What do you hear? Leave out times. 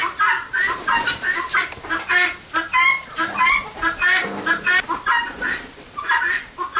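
Chickens clucking and calling, many short calls in quick succession.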